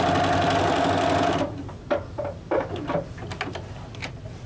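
Bernina sewing machine stitching at a steady speed, joining quilt block pieces, then stopping abruptly about one and a half seconds in. A few light clicks and fabric rustles follow as the sewn pieces are handled.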